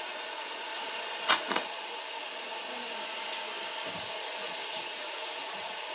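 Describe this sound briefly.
Kitchen handling sounds: a few light knocks and clinks of dishes or utensils.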